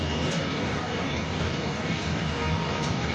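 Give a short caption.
Inside a moving BKM-32100D trolleybus: the steady whine of its electric drive over the low rumble of the tyres on the road.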